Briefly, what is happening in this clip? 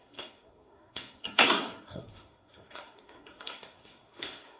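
Stiff groundbait bag being opened and handled.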